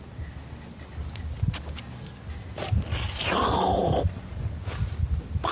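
A loud call about a second long, falling in pitch, a little past the middle, after a few faint clicks.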